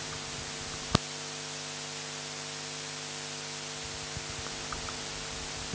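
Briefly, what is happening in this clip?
Steady electrical hum and hiss of an open microphone line.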